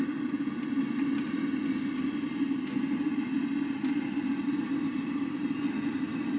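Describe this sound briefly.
Samosas deep-frying in a large pot of oil on a street-food cart, heard as a loud, steady low roar with sizzling.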